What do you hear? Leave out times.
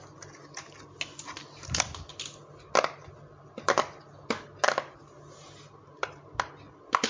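Plastic fidget toys being handled, giving irregular sharp clicks and pops, sometimes several in quick succession.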